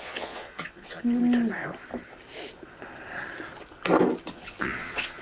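Close-miked eating sounds: mouth clicks and lip smacks from chewing food eaten by hand, with a short hummed "mm" about a second in and a brief sniff-like hiss a little later.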